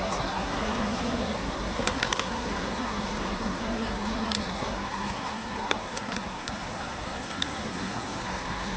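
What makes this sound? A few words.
diesel locomotive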